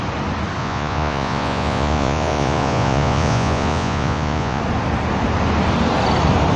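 Road traffic noise from cars passing on a nearby street: a continuous low rumble and tyre hiss that swells a little now and then.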